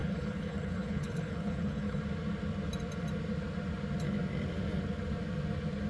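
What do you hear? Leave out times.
Laminar flow cabinet blower running with a steady drone.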